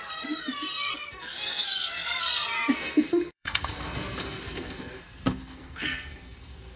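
Several kittens mewing at once, high thin calls overlapping one another. A little past halfway they cut off abruptly and a low, steady rumbling background follows, with a single sharp knock.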